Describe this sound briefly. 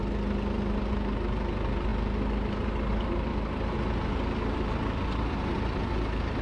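1942 Fordson Model N's 4.4-litre four-cylinder TVO engine running steadily under load as the tractor pulls a two-furrow trailed plough.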